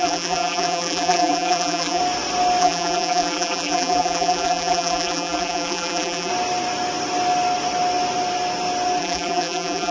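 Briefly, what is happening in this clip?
PE315 plastic pipe extrusion line running: a steady machinery hum and hiss with one constant whining tone.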